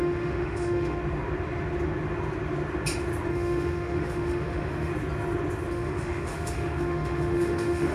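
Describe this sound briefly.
Hitachi Class 385 electric train's traction motors whining steadily beneath the floor while the train runs, over a continuous rumble of wheels on the rails.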